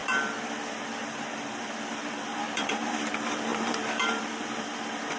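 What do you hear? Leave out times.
Rusty steel pipe clinking against the jaws of a steel bench vise as it is set in to be clamped.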